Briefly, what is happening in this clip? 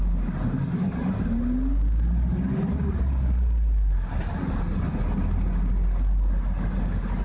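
Inside a Bogdan A09204 city bus on the move: the diesel engine rumbles under steady road noise.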